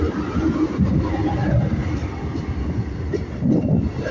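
Amtrak Superliner double-deck passenger cars of the California Zephyr rolling past, a steady rumble of wheels on the rails.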